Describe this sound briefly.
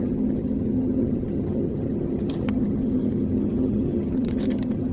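Airbus A320-family airliner rolling on the ground after landing, heard from inside the cabin.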